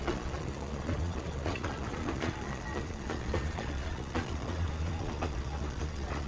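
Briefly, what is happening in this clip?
Train running along the rails: a steady low rumble with irregular clicks and clatter from the wheels on the track.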